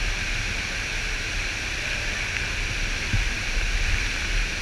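Waterfall and the shallow stream below it rushing through a narrow rock gorge, a steady hiss.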